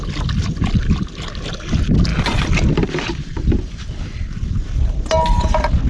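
Wind rumbling on the microphone while a metal bowl and utensils are handled, with scattered light clinks. About five and a half seconds in comes one sharp metal clink that rings briefly.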